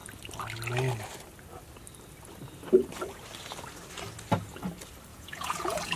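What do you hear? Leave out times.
Shallow stream water sloshing, splashing and dripping as a woven bamboo basket is dipped and lifted.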